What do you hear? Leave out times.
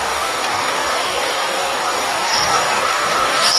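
EP07 electric locomotive hauling a passenger train as it approaches, growing louder.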